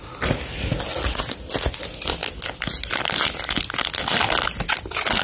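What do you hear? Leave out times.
Wrapper of a Topps Opening Day baseball card pack being torn open and crinkled by hand.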